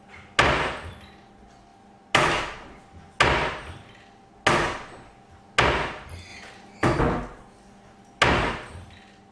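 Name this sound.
door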